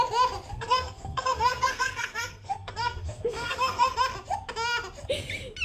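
A baby laughing hard in runs of quick, high-pitched bursts, with a drawn-out falling squeal at the end.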